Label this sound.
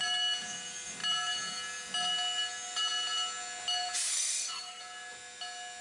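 steam locomotive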